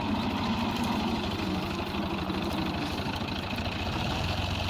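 Fiat 480 tractor's diesel engine running with a fast, even throb. About four seconds in it grows louder and steadier.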